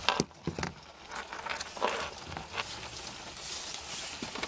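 A few sharp knocks in the first second, then rustling and handling noise as a person moves about in a car seat and adjusts her clothing and hair.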